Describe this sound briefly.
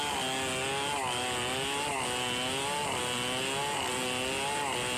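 Stihl 070 two-stroke chainsaw running hard while ripping a log lengthwise into boards.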